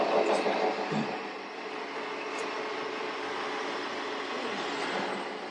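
Radio-controlled Volvo FH model truck with a low-loader trailer driving slowly, a steady engine-like running sound with a faint constant hum.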